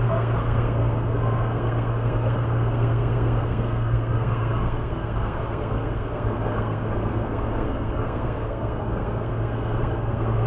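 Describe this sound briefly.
Car interior at highway speed, about 105 km/h: steady road and tyre rush with a low engine drone.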